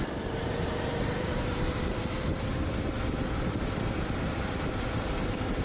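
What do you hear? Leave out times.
BMW G650 Xcountry's single-cylinder engine running while riding, over a steady rush of wind and road noise.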